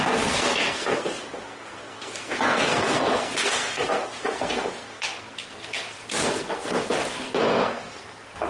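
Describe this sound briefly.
Two people drilling close-range kung fu entries: quick flurries of slaps and thuds as hands and forearms strike and block, with feet stamping and shuffling on a wooden floor.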